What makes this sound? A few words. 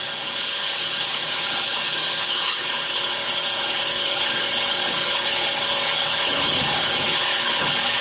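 table saw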